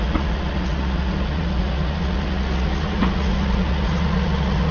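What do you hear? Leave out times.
Case compact excavator's diesel engine running steadily at working speed as the boom lifts a bucket of soil, a constant low hum with a couple of faint clicks.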